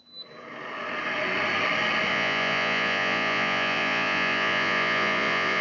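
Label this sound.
air conditioner fan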